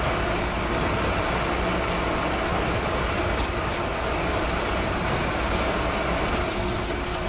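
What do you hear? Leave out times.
Hydraulic power unit of an MW 808II motor-splitting machine (electric motor driving a hydraulic pump) running steadily as the stator-splitting chuck works.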